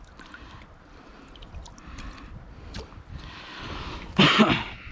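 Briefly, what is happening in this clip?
Shallow river water splashing and sloshing as a trout is held and handled by hand in the water.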